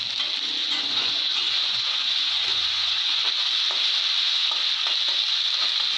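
Onions and ginger-garlic-green-chilli paste sizzling steadily in hot oil in a metal kadai, with light scrapes of a metal spatula stirring them.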